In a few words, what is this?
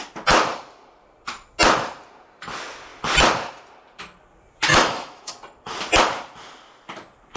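pistol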